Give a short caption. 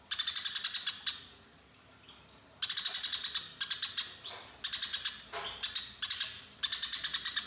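Eurasian tree sparrow chirping in fast, dense runs of short, sharp notes.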